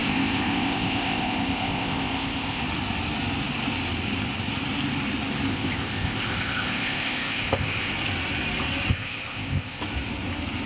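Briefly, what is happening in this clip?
BharatBenz 12-wheeler tipper truck's diesel engine running under load as the truck swings round a tight hairpin bend.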